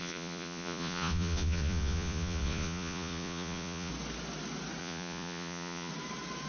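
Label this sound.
siren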